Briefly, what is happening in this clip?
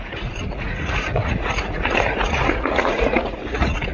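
Mountain bike clicking and rattling as it moves over rough ground.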